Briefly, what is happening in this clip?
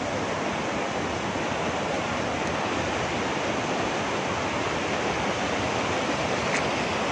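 Fast water rushing down a concrete-lined channel.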